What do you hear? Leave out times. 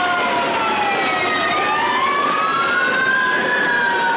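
A fire truck siren wails, rising and falling slowly over and over, over a Norfolk Southern intermodal freight train hauled by three diesel locomotives.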